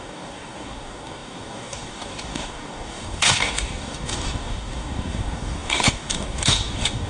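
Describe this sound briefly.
Hatchet splitting kindling on a wooden chopping block: sharp cracks of the blade striking and splitting the wood.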